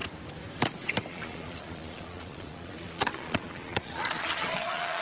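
Tennis rally: several sharp racket-on-ball hits and ball bounces, spaced a fraction of a second to a couple of seconds apart. The point ends in crowd applause starting about four seconds in.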